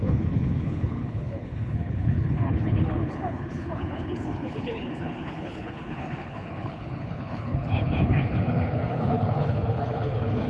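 Street ambience at a busy city intersection: steady traffic rumble with passersby talking, growing louder about seven and a half seconds in.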